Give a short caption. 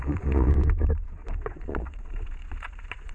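Muffled underwater sound picked up by a submerged camera.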